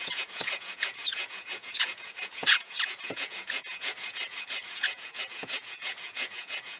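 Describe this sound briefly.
Agawa Canyon Boreal21 folding bow saw cutting through a fallen birch log.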